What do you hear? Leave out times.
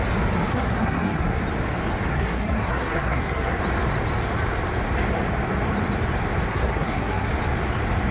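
Steady rushing of river water, with short, high chirps of small birds scattered over it.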